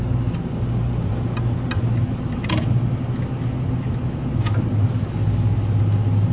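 A few sharp clicks and taps of hands working a hose and its clamp on an oxygen concentrator compressor, the loudest about a third of the way in, over a steady low hum.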